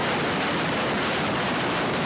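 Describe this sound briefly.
Mascletà firecrackers exploding in a dense, continuous roll of bangs.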